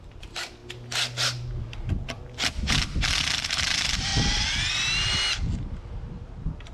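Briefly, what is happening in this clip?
Red cordless drill driving out a stator mounting bolt on an outboard motor: a few sharp clicks as the bit is seated.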